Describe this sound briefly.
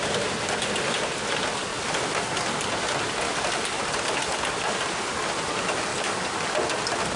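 Heavy rain in a thunderstorm beating on the window glass and sill: a steady, loud hiss packed with sharp drop impacts.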